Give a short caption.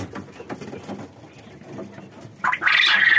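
Caged Japanese quail calling.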